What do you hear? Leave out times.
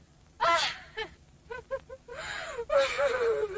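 A person's gasping, sobbing cries.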